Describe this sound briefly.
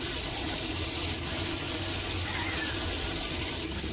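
Kitchen tap running a thin, steady stream into a stainless steel sink while hands are soaped and rinsed under it.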